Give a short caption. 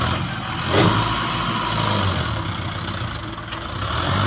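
Mahindra Arjun Novo 605 DI tractor's diesel engine running under load as it pulls a fully loaded trailer.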